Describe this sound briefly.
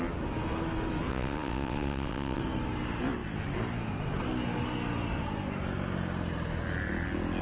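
KTM motocross bike engine revving hard and falling back again and again as the rider accelerates, shifts and rolls off the throttle around the dirt track.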